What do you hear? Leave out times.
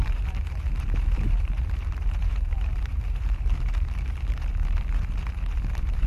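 Steady low rumble of wind buffeting the microphone aboard a small boat on open harbour water, with a hiss on top and a level that wavers unevenly.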